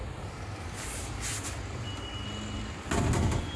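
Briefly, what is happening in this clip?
Steady low hum of running factory machinery, broken by loud knocks and clatters of a steel electrical control-panel cabinet door being swung and shut.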